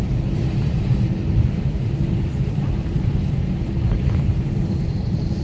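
Inside the cabin of an Airbus A320-family airliner taxiing: a steady low rumble of engines and rolling wheels, with a faint hum that comes and goes.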